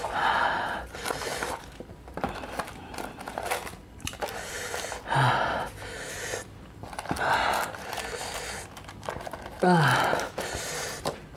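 Heavy mouth breathing from a man whose mouth is burning from the Paqui One Chip Challenge chip: sharp hissing breaths every couple of seconds, with a loud falling groan about nine seconds in. Cardboard chip boxes click and scrape against a wooden board between the breaths.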